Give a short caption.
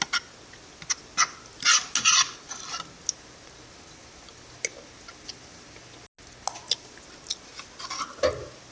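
Metal fork and spoon scraping and clicking on a plastic plate.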